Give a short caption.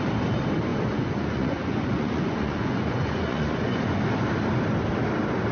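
Freight train of double-deck car-carrier wagons rolling past close by: a steady rumble of steel wheels on the rails, even and unbroken throughout.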